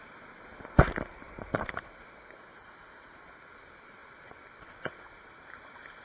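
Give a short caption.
River water rushing steadily over rocks at a small cascade.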